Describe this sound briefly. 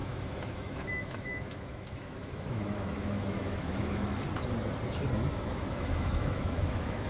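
Steady traffic and street noise.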